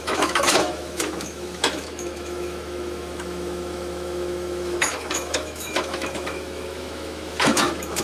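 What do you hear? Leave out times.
Doosan wheeled excavator's diesel engine running with a steady hum.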